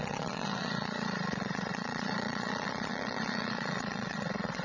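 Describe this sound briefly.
Two-stroke chainsaw running at high revs, cutting into the base of a jabon tree trunk, its engine note wavering as the chain bites into the wood.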